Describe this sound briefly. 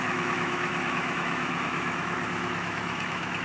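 Case 580 Super backhoe loader's diesel engine running steadily as the machine drives off carrying a coaster car, slowly fading as it moves away.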